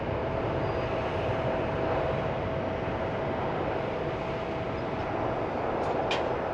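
Boeing 747-400's jet engines running as the airliner rolls along the runway after landing: a steady rumble with a steady whine running through it. A single sharp click about six seconds in.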